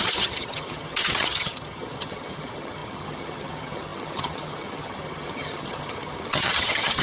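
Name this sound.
cracking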